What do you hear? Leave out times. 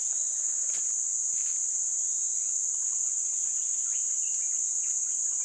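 Steady, high-pitched drone of a forest insect chorus that does not break.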